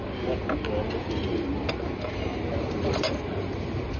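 Light clicks and taps from a paper cup being handled with a wooden stirrer and a plastic lid, the sharpest tap about three seconds in, over a steady low outdoor rumble.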